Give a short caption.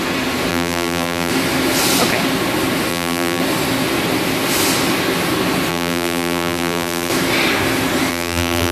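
A Ganesh KSL-7612T CNC turning center running under power while its turret and slides are moved and its chuck spins.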